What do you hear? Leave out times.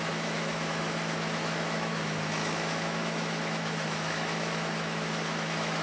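Mighty Mite band sawmill's engine running steadily under load as its band blade cuts a slab off a yellow cedar log.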